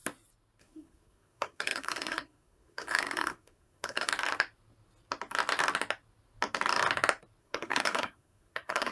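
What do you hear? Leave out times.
Large silicone pop-it fidget toy being handled.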